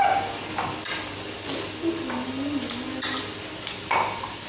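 Cooked sea snail shells and utensils clinking and scraping against a tray and plates as people pick at them, with a few sharp clicks spread through and a brief voice at the start.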